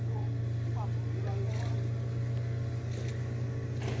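An engine running steadily with an even low hum, with faint voices in the background.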